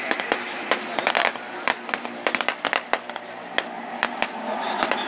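Blank gunfire from a reenacted battle: sharp, irregular shots, sometimes single and sometimes several in quick succession, heard from a distance.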